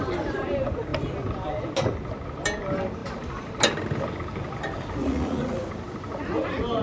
langenfeld, wasserskianlage - langenfeld, wasserski schwungrad
automtische wasserskianlage, nachmittags
hier: schwungrad mit transport der haltebügel
soundmap nrw - sound in public spaces - in & outdoor nearfield recordings